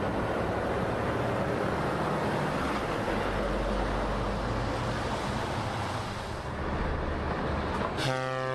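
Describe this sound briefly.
Heavy trucks driving past with their diesel engines running, and air horns sounding over them.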